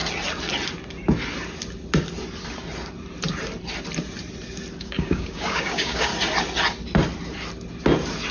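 Wooden spoon stirring thick curry paste in a nonstick frying pan, scraping through it and knocking against the pan. There are a few sharp knocks, the loudest three in the second half.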